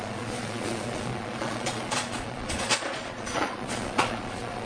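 Metal kitchenware clinking and knocking: a quick run of sharp clinks from about one and a half seconds in to about four seconds in, over a steady low hum.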